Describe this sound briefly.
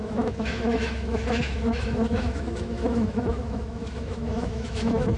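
Stingless bees (Trigona biroi) buzzing steadily around their opened wooden hive box, with scattered clicks and knocks from hands working in the nest.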